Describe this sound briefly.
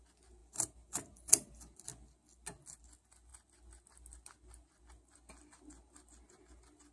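A guinea pig chewing a raw carrot: a steady run of small, fast crunches.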